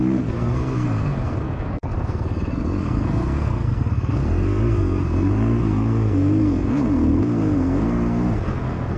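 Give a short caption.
KTM 350 XC-F single-cylinder four-stroke dirt bike engine being ridden hard, heard from a helmet-mounted camera. Its pitch repeatedly climbs and drops as the throttle opens and closes through the gears.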